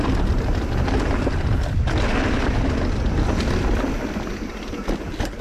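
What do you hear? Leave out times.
Mountain bike riding downhill on a dirt trail: tyres rolling over dirt and leaves, with wind buffeting the microphone as a heavy rumble.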